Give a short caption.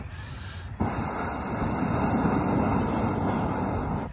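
Breath blown through a telescoping pocket bellows tube into the hot coals of a campfire.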